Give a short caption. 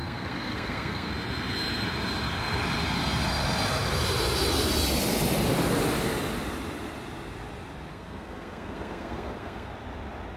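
Four-engine Boeing 747 jet engines on landing approach, passing low overhead.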